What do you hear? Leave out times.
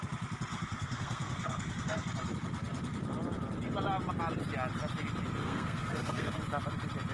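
Motorcycle engine idling steadily, with voices talking over it at times.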